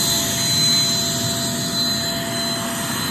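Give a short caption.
Vacuum cleaner motor running with a steady high whine.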